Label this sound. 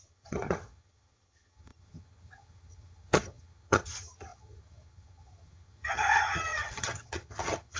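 animal call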